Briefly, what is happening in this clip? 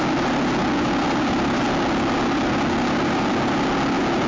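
1960 AJS 650 parallel-twin motorcycle engine running steadily under way.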